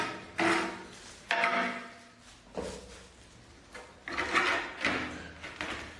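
Sharp knocks and clatters of a large ceramic floor tile being handled on a mortar bed, each with a short ringing tone. There are several about half a second apart at the start and an irregular run of them near the end.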